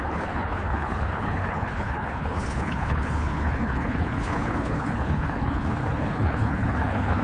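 Steady low rumbling noise of wind on the microphone at the open shoreline, with a faint steady hum joining about two seconds in.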